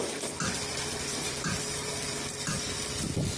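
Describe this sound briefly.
Stick (arc) welding on a steel truck axle tube: the arc crackles and sizzles steadily as a bead is laid around the repaired joint.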